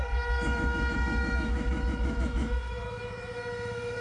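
A horn held on one steady high note, with a fast low pulsing underneath that stops about three seconds in.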